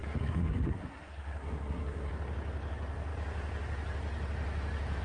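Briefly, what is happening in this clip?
Semi truck's diesel engine being started.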